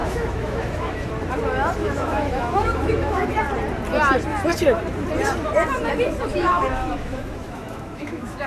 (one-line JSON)
{"title": "Amsterdam, Nederlands - Children talking", "date": "2019-03-28 11:30:00", "description": "Children talking loudly into one of the main touristic avenue of Amsterdam. I follow them walking quickly.", "latitude": "52.37", "longitude": "4.90", "altitude": "4", "timezone": "Europe/Amsterdam"}